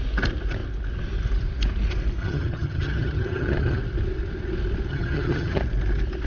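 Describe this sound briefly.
Mountain bike riding a dirt singletrack: wind buffeting the camera's microphone with a steady low rumble, tyre and drivetrain noise underneath, and scattered sharp clicks and rattles from the bike.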